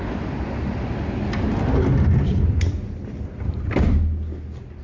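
Sliding glass balcony door rolling along its track and shutting with a sharp knock about four seconds in. The steady outside noise drops away once it is closed.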